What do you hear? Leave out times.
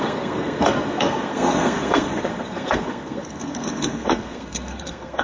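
Narrow-gauge steam train running away, its rumble fading steadily while the wheels click over rail joints, the clicks coming further and further apart.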